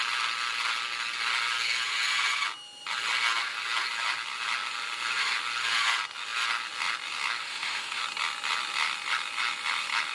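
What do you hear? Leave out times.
Handheld rotary tool with a small grinding bit working the inside of a metal knife handle's knuckle guard: a steady motor whine under a dense, gritty grinding of the bit on the metal, broken by several short pauses.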